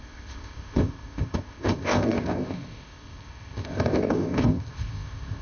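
Wooden RV cabinet doors and drawers being opened and shut: a few knocks and latch clicks, the loudest about one and a half seconds in, then a sliding rustle that ends in a sharp knock near the end.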